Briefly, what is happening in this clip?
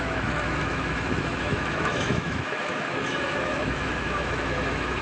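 Steady road traffic noise with a low rumble, vehicles going by on the road.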